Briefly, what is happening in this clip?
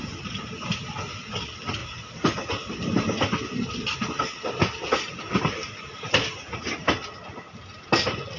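Passenger train coach running along the track, heard from its open doorway: a continuous rumble of the running wheels with many sharp, irregular clicks and clatters from the wheels on the rails.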